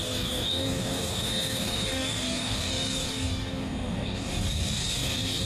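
Electric motor and propeller of a radio-controlled model Cessna running at low throttle as it taxis over grass: a steady hum with a thin high whine.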